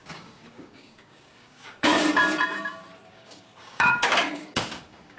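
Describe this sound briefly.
Metal gym weights clanking against metal.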